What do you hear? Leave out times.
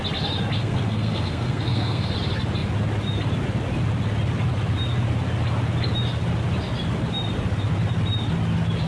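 Birds calling.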